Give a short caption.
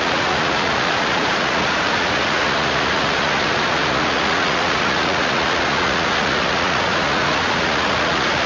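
Steady, loud rush of wind over a camera mounted on the tailplane of an Evektor Eurostar light aircraft in flight, with the engine and propeller drone mixed into the wind noise.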